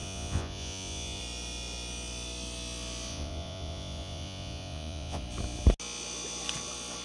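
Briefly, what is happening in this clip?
Steady hum of fish-room aquarium pumps, with a few light knocks.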